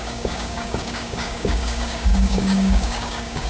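Marker pen writing on a whiteboard: faint strokes and light ticks as letters are drawn, a little louder for about a second around the middle.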